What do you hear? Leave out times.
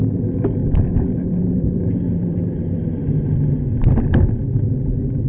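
Steady low rumble of a bicycle riding along a road, picked up by a handlebar-mounted camera.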